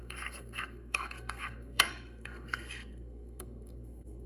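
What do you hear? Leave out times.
Metal spoon stirring thick instant oatmeal in a ceramic bowl.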